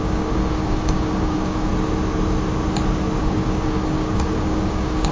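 Computer mouse clicking four times, spaced a second or two apart, over a steady background hiss and faint hum.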